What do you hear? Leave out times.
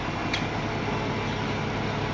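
Diesel multiple unit standing at the platform with its engine idling.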